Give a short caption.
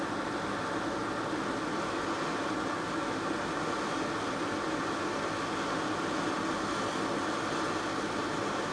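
Hot air rework station blowing steadily at low airflow (ten percent, 380 °C) while reflowing corroded surface-mount solder joints: an even, unchanging hiss.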